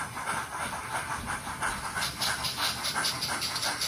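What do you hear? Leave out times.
Sound decoder of an Nn3 Rio Grande steam locomotive model playing steady, rhythmic steam exhaust chuffs through its tiny onboard speaker.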